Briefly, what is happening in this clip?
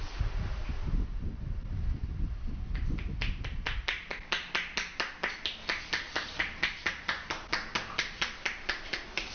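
Head massage.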